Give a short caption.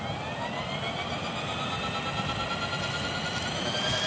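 Electric EXI 450 RC helicopter spooling up on the ground: the motor and rotors give a whine that rises slowly in pitch and grows louder as the main and tail rotors gather speed.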